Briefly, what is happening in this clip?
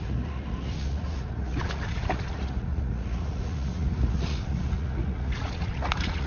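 Steady wind rumble on the microphone, with a few short, faint splashes as a hooked fish thrashes at the water's surface while being reeled in.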